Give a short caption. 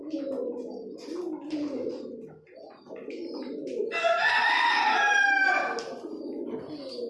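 Domestic pigeons cooing steadily while pecking seed from a plastic tray, with light clicks of beaks on the tray.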